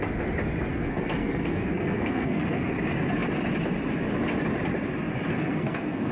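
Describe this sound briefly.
Freight cars and cabooses rolling past on the rails: a steady rumble of steel wheels with occasional clicks as the wheels cross the rail joints.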